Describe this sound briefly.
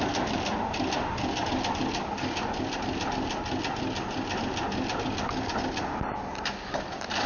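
Automatic jumper wire (axial) insertion machine running, a fast, steady clatter of mechanical clicks as its head drives wire jumpers into a circuit board, with a few sharper clicks standing out.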